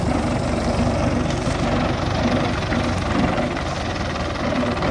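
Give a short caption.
Tractor diesel engine running steadily.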